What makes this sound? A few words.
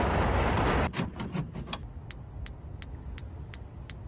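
spark igniter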